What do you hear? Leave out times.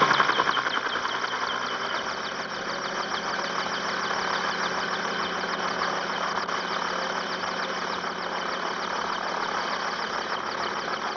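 Rescue helicopter's rotor beating and turbine whining as it comes in to land, with a steady high whine over a fast rotor beat.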